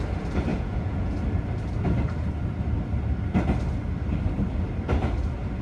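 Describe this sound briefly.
A Mizuma Railway electric train running along the line, heard from inside the front of the car: a steady low rumble of wheels on rail.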